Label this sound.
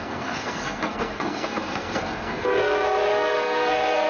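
freight train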